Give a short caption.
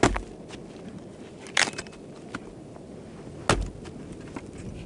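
Axe chopping wood.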